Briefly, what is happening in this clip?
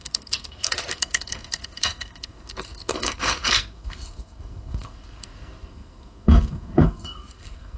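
Ice cubes in a glass of whisky cracking and clinking in irregular sharp snaps, with drips.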